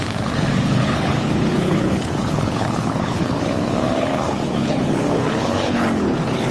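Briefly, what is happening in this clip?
Motorcycle engines, mostly big cruiser and touring bikes, rumbling past continuously in a long procession.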